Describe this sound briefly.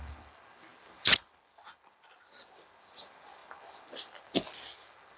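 Crickets trilling steadily, a thin high chirring that runs throughout.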